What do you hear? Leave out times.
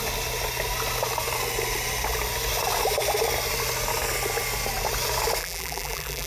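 Cordless drill turning a paddle mixer in a plastic bucket of liquid MMA resin, steadily churning and swishing the pigment into the top coat.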